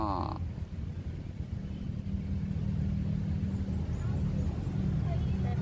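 A short, loud quavering call at the very start. From about one and a half seconds in, a motor engine runs with a steady low hum.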